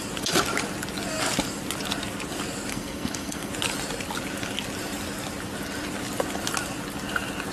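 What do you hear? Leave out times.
Long-tailed macaque troop at close range: a steady background wash with scattered sharp taps and knocks, and a few short squeaky calls.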